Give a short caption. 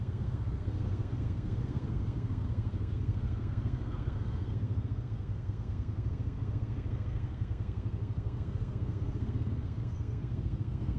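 Motorcycle engine running at low speed in slow, crowded street traffic, a steady low hum, with other cars and scooters close around.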